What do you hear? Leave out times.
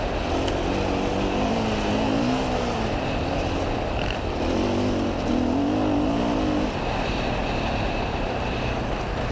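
Husqvarna FE 501 single-cylinder four-stroke enduro motorcycle running under way on a dirt trail.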